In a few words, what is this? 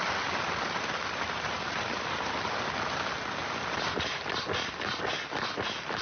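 rain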